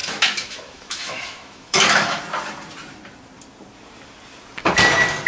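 A foil-lined baking pan clattering and scraping onto a wire oven rack, then the oven door shutting about four and a half seconds in. Near the end the electric oven's control panel gives a short, steady, high beep.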